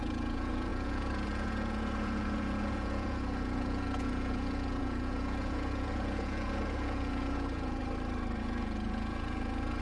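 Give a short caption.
Can-Am ATV engine running at low speed, pulling the quad up a steep, rocky trail, its pitch rising and falling as the throttle is worked.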